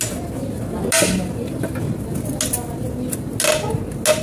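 Metal scraper blade prying at and knocking against the lid and rim of a small tin paint can: a handful of sharp metallic clicks at uneven intervals, the loudest about a second in.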